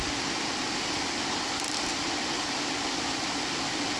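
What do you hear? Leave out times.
Steady low room hum, with a few faint light clicks as small plastic beads are threaded onto elastic bracelet cord.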